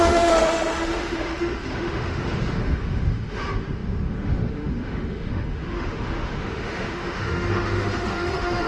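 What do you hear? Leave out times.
Radio-controlled speedboat's electric motor, running on a 4S LiPo battery, whining at full speed at a steady high pitch.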